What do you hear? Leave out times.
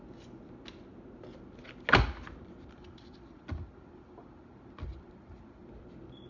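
Oracle cards being handled and set down on a tabletop: scattered light clicks and taps.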